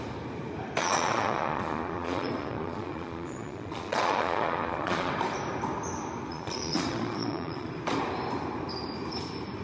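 Paddleball being hit back and forth: sharp smacks of the ball off wooden paddles and the concrete front wall, echoing in a large hall, several hits a second or more apart with the loudest about a second in and again about four seconds in.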